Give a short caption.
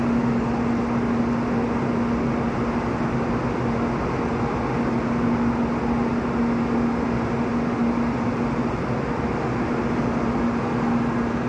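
Shinkansen train moving slowly alongside the platform.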